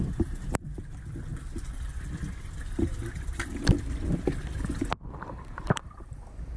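Wind buffeting the microphone in a low rumble, with a few sharp clicks and knocks.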